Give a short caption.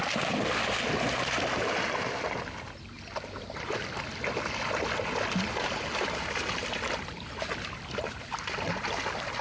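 Golden retriever wading and swimming through lake water, splashing and sloshing.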